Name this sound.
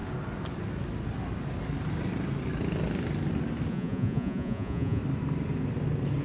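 traffic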